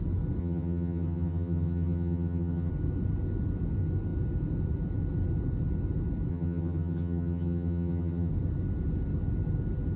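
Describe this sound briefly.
Steady cabin noise of an Airbus A320-216 in flight, heard inside the cabin from a window seat: a constant low roar of its CFM56 engines and airflow with a faint steady whine on top.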